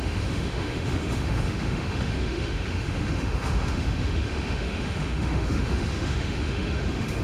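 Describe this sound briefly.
Empty coal train's gondola cars rolling past steadily, their steel wheels running on the rails.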